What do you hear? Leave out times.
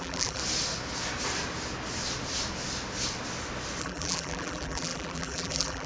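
Stiff deck brush scrubbing a wet tile floor in quick, repeated back-and-forth strokes, over a steady low hum.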